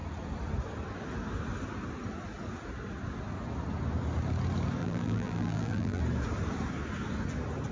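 Road traffic passing on a busy city street, a low rumble that swells in the middle and eases off again.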